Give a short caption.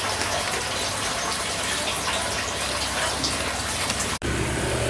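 Steady rush of running, splashing water.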